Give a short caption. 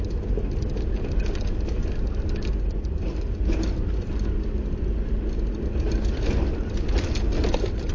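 Vehicle driving off-road on a rough dirt track: a steady low engine and tyre rumble, with scattered rattles and knocks from the bumps.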